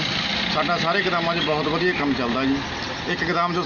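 A man speaking Punjabi, with a steady low hum running underneath, like an engine idling nearby.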